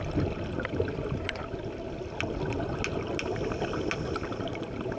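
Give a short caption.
Underwater sound of scuba diving heard through a camera housing.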